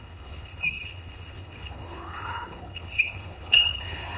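Marker squeaking on a whiteboard while a word is written: about five short, high squeaks between quieter strokes.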